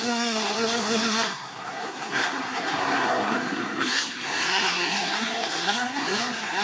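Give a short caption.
Small motocross bike engines revving up and down over and over as riders accelerate, shift and back off.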